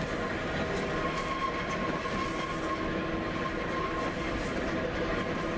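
Manx Electric Railway tram car running along the track: a steady rumble of wheels on rail with a faint steady squeal, from the wheel flanges rubbing the rail on a tight bend.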